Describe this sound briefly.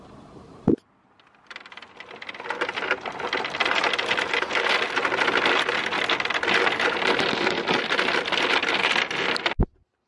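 Plastic shopping cart pushed across parking-lot asphalt.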